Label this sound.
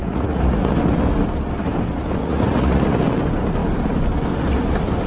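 rain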